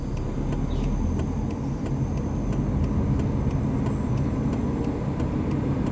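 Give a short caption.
Steady low rumble of a motor vehicle driving slowly.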